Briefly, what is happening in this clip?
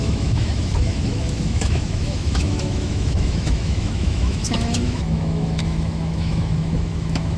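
Airliner cabin noise.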